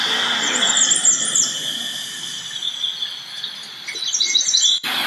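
High-pitched bird-like chirping over a steady high whistle, with bursts of chirps about half a second in and again near the end, cut off abruptly about four and a half seconds in.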